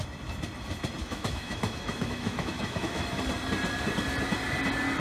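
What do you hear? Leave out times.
JR East 719 series electric train running past on the far track, its wheels clacking over rail joints, with a steady motor hum that grows louder as the cars come alongside.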